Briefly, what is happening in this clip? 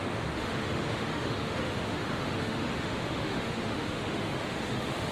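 Steady, even rushing noise with no distinct events, outdoor ambience such as running water or distant city hum.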